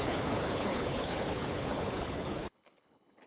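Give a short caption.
Loud, steady rush of wind over the onboard camera microphone of a gliding RC plane, its propeller only windmilling.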